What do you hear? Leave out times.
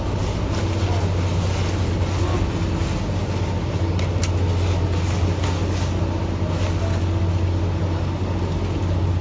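Charter fishing boat's engine running steadily, a constant low hum, with scattered light clicks and knocks on deck.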